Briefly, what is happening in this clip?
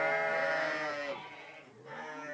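A flock of sheep and lambs bleating, many calls overlapping one another.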